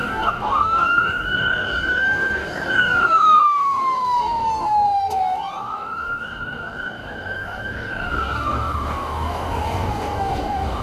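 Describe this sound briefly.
Emergency vehicle siren in a slow wail, climbing quickly, holding.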